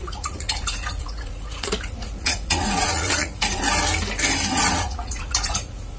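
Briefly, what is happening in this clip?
A plastic spoon stirring and scraping cincau jelly mixture in a small stainless steel saucepan, with knocks against the pan.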